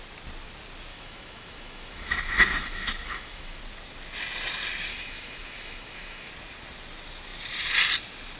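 Skis swishing and scraping on packed snow as skiers pass close by, three times: a loud pass a couple of seconds in, a softer one about halfway, and a short one near the end. A faint low wind rumble runs underneath.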